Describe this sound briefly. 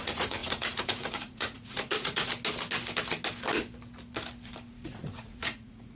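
A deck of tarot cards being shuffled in the hands.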